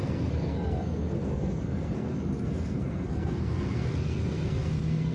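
VDL DB250 double-decker bus engine and drivetrain running on the move, heard from inside the passenger saloon: a steady rumble with a whine that falls about half a second in, rises again around the middle and falls near the end as the bus changes speed.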